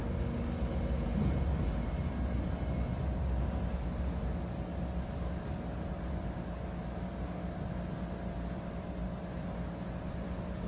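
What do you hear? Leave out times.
Inside a Bombardier Flexity light-rail car slowing into a station.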